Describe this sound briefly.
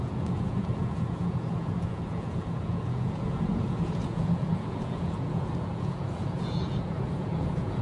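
Steady low rumble of a road vehicle, with no change in pitch or level.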